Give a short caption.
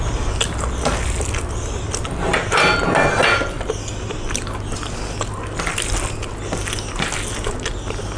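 Eating by hand: rice mixed with mutton curry gravy squeezed together on a steel plate, and chewing with many small wet mouth clicks.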